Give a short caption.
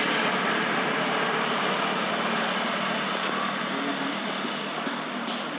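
Steady outdoor background noise with indistinct voices.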